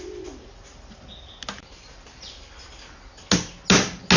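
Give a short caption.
Hammer driving small nails through a thin wood-grain panel into a wooden box.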